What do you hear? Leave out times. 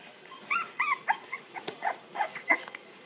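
Four-week-old English bulldog puppies whimpering and squeaking.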